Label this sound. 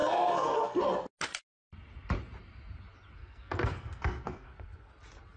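table slap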